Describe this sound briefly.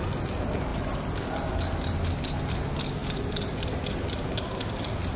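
Aerosol spray-paint can hissing as paint is sprayed through a stencil onto a wall.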